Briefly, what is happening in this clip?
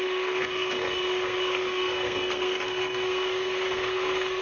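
Electric hand mixer running steadily, its beaters whipping heavy cream with condensed milk in a bowl.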